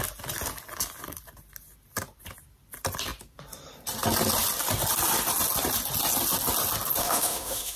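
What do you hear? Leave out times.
Cardboard box and crinkle-cut paper filler handled and rustled while a parcel is unpacked by hand, in irregular crinkles, scrapes and taps.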